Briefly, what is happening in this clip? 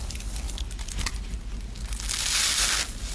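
Hands crumbling dry, crumbly dyed material with scattered soft crackles.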